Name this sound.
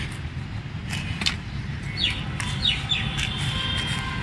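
soil pouring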